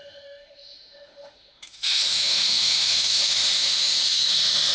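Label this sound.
plasma cutter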